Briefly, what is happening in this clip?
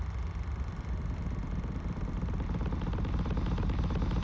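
Dense, gritty noise drone from a soundtrack intro.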